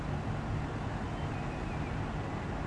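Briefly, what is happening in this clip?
Idling vehicle engines in stopped traffic: a steady low rumble with an even noise over it.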